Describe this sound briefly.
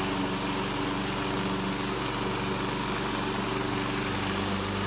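The flathead Briggs & Stratton Quantum engine of a Husqvarna HU725AWD walk-behind mower runs steadily at mowing speed, shortly after a cold start.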